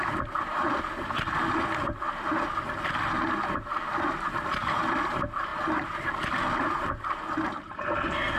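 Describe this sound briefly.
Siemens dishwasher mid wash cycle, heard from inside the tub: a steady rush of water jets spraying and splashing over the dishes and the camera housing.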